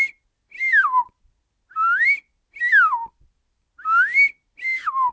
Sound effects > Human sounds and actions
A sound of me whistling up and down multiple times.
down, whistling